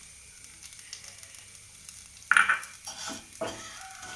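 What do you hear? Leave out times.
Ladle stirring and scraping vermicelli as it roasts in ghee in a pan, with a faint sizzle.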